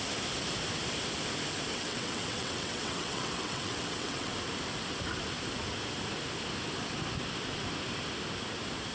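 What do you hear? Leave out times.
Steady hiss of rain falling during a thunderstorm, slowly easing, with a few brief low bumps.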